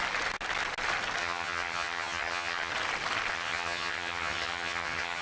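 Audience applauding steadily: a dense crackle of many hands clapping.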